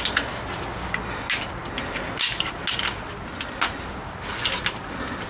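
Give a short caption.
Hand tools and metal parts clinking and knocking in an irregular run of sharp clicks, the clatter of work on a car's rear suspension.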